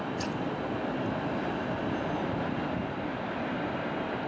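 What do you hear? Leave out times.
Airbus A380 taxiing, its four jet engines at low taxi power: a steady rumble and hiss with a faint, steady high whine.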